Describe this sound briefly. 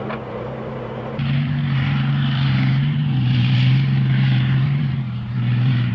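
Engines of tracked armored vehicles running as they drive.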